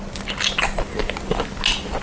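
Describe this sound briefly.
Shell-on prawns being peeled by hand close to the microphone: a steady run of small crackles and crunches as heads are pulled off and shells cracked away.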